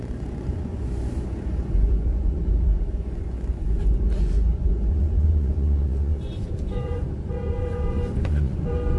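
Low road rumble inside a moving car. About six and a half seconds in, another car's horn sounds several short toots followed by one long blast.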